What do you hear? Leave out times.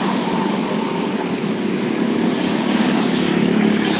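Motorbike riding along a road: a steady rush of wind and road noise over a low engine hum.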